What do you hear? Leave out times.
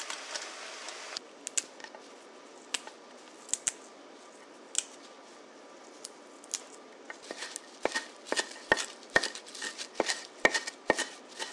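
Pasta in tomato sauce sizzling in a frying pan while a wooden spoon stirs it and knocks against the pan.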